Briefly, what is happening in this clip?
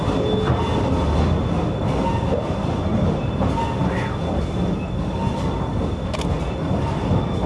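Steam-hauled train running, heard from the caboose: a steady rumble and rattle of the cars on the rails, with brief faint wheel squeals.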